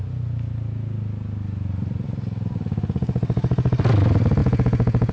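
Vespa GTS scooter's single-cylinder four-stroke engine through a VRX exhaust with the DB killer (baffle) removed, running as the scooter rides up. The exhaust note grows louder throughout, with a distinct pulsing beat from about halfway in.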